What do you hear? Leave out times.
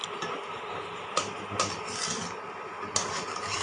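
Metal spatula stirring and scraping along the bottom of a pan of milk as it boils down and thickens, in irregular strokes and light knocks over a steady hiss.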